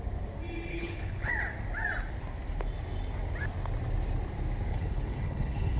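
A crow cawing in short calls, a pair about a second in and a few more near the end, over a steady high-pitched insect trill.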